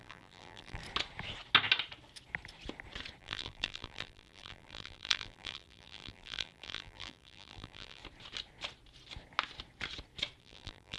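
Tarot deck being shuffled by hand: a long run of quick, papery card slaps and rustles, with a few louder strikes about one and a half seconds in and again near the end.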